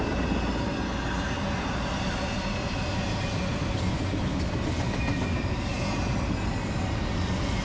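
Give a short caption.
Double-stack container well cars of a Norfolk Southern intermodal freight train rolling past: a steady rumble and rattle of steel wheels on the rails.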